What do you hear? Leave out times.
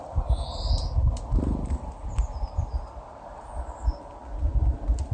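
Small birds chirping briefly now and then, with a few sharp clicks.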